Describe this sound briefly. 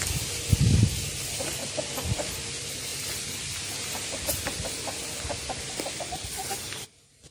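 Rooster clucking in a run of short, quick calls over a steady outdoor hiss.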